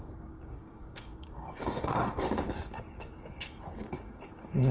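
Close-miked eating sounds: wooden chopsticks clicking and scraping against a ceramic dish as a piece of stir-fried pork is picked up, with scattered sharp clicks and a louder mouth and dish sound about two seconds in. A short low hummed sound comes near the end.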